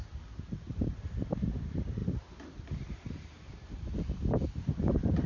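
Wind buffeting the microphone of a handheld phone during an outdoor walk: an irregular low rumble that gets louder near the end.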